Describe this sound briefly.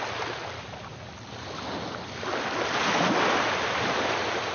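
Ocean waves breaking and washing up on a beach.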